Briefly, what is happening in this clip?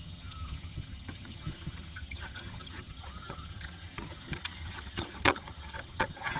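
Knocks and rustling of a long-handled scoop net worked through floating water plants and lifted back onto a bamboo raft.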